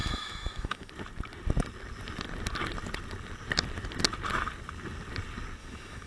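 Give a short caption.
Mountain bike rolling over a rough gravel and dirt trail: steady tyre noise with the bike rattling and occasional sharp knocks.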